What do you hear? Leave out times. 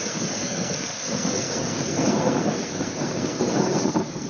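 Wind buffeting an outdoor microphone.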